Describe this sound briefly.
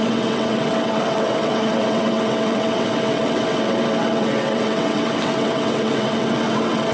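Hyundai Wia KBN-135 CNC horizontal boring and milling machine running.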